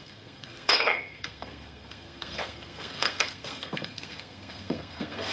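Dishes and cutlery clinking on a table, with one sharp ringing clink about half a second in and lighter knocks and clinks after it.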